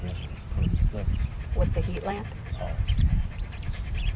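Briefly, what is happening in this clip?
Young ducklings feeding and drinking, with short chirps and clicks.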